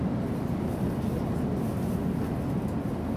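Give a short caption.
Steady running noise of a 300 Series Shinkansen at speed, heard inside the passenger cabin: a constant low rumble and rush from the wheels, track and air.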